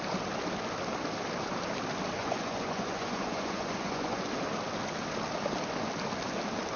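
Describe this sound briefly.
Creek water rushing steadily over rocks in a small rapid, a constant even wash of sound.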